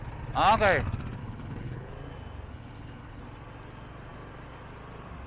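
Yamaha FZ25 single-cylinder motorcycle engine running at low speed in town traffic, a steady low rumble. A voice calls out briefly about a second in.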